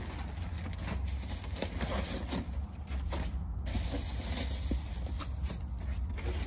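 Footsteps on a brick floor and the rustling and handling of an insulated delivery bag being opened, a run of short clicks and scrapes over a steady low rumble.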